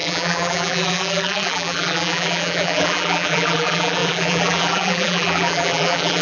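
A pack of stock two-stroke underbone racing motorcycles going past at high revs, several engines sounding at once with their pitches sliding up and down as they pass and change gear, most plainly about one and a half seconds in.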